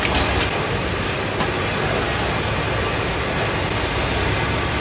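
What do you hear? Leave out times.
Tinplate can production line machinery running, with a dense rapid clatter of metal cans knocking along conveyors and through the forming machines.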